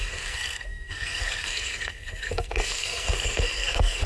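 Small electric motor of a Losi Micro 1:24 rock crawler whining steadily as it crawls over rocks, with scattered clicks and a sharp knock about two-thirds of the way through.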